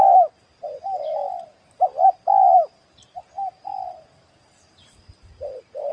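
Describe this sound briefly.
Spotted doves cooing.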